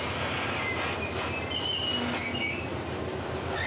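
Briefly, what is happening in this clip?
Freight train passing at close range.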